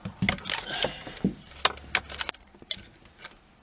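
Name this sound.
handling noise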